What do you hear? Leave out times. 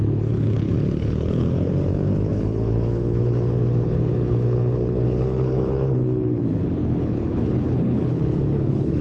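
Pit bike's single-cylinder engine heard from on board, revving up through each short straight and dropping off into each corner.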